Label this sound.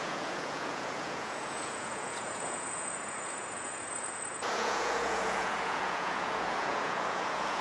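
traffic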